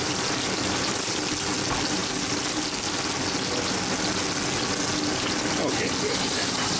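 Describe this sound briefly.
Paprika-marinated chicken pieces and scallops shallow-frying in hot oil in steel pans on a gas range.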